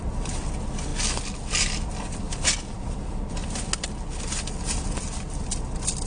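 Intermittent rustling and crinkling of items being handled and sorted, with a few sharp clicks, over the steady low hum of a car engine idling while it warms up.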